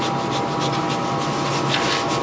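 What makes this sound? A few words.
flocking shaker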